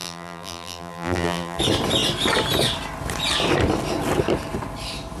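Wooden knocks and clatter from a wooden beehive frame-assembly jig loaded with frames being flipped over and handled on a table. The knocks begin about one and a half seconds in and come several times, irregularly.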